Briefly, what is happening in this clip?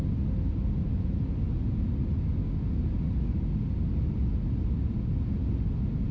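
Steady low rumble inside the passenger cabin of an Airbus A320-family airliner on approach with its flaps extending: engine and airflow noise with a faint steady hum.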